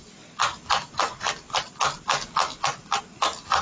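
Megaminx face being turned over and over, each turn giving a sharp click, about three clicks a second starting about half a second in. It is the springy noise of a layer that still turns scratchily even with GAN Magic Lube on its pieces.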